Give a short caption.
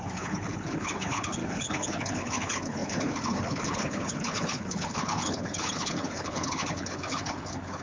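Tractor-drawn potato digger clattering as its shaking rod grates sift soil and potatoes, over the steady running of the tractor's engine.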